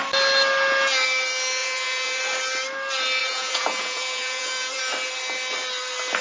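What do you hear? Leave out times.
Industrial thickness planer running with a steady whine while its cutterhead planes boards fed through it, a rough, continuous shaving noise over the motor tone, broken briefly a few times.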